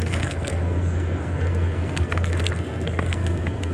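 Plastic packaging crinkling and clicking as a sealed food pack is handled and lifted off a shelf, over a steady low hum.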